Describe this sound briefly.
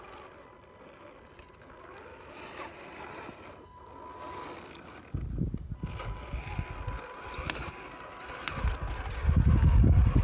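A scale RC trail truck's electric motor and gear drive whining faintly, with tyres and chassis clicking and scraping over rock and loose slate.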